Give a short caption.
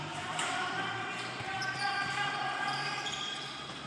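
Indoor futsal play: players shouting and calling to each other across an echoing sports hall, with the ball being kicked and bouncing on the court floor.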